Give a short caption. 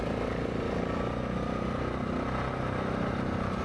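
ATV engine running while riding along a road, with wind noise.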